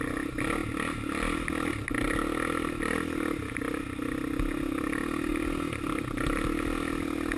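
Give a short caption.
Honda 400EX ATV's single-cylinder four-stroke engine running as the quad is ridden over rough, snowy ground, its pitch rising and falling with the throttle, with scattered knocks and clatter.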